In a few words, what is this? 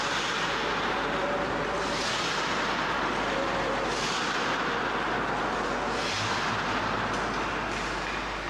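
ice skates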